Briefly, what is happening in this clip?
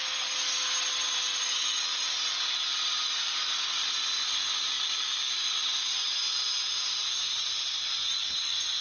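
Corded angle grinder cutting through a steel seat-frame strut: a loud, steady grinding with a motor whine that sags slightly under load.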